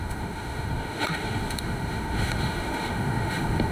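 A single crisp click about a second in as a 60° wedge pinches a golf ball cleanly off a tight lie on a short pitch. Wind rushes steadily on the microphone.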